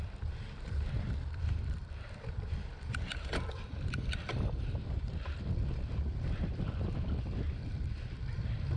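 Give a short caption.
Wind buffeting the microphone of a camera on a cyclocross bike riding over grass: a steady low rumble.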